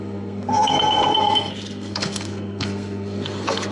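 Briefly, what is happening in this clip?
Milling machine work.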